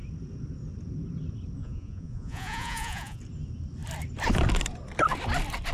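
Handling noise close to the microphone: loud knocks about four seconds in, then rustling as hands work the fishing line in front of the camera. Before that, a low steady wind rumble with faint bird chirps, and about two and a half seconds in one short call rising then falling in pitch.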